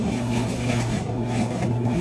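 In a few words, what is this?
sponge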